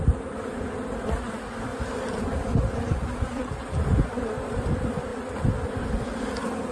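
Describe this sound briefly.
Honey bees from an open, crowded hive buzzing in a steady hum, with a few short knocks now and then.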